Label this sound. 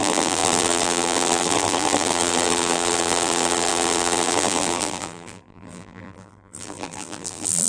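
sewing machine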